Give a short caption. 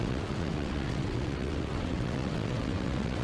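Steady drone of a Sonex light aircraft's propeller engine in cruise flight, heard from a camera mounted outside on the airframe. Heavy rushing wind on the microphone runs through it.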